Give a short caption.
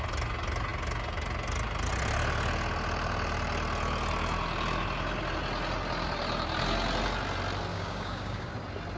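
Diesel engines of a JCB 3DX backhoe loader and a tractor running steadily.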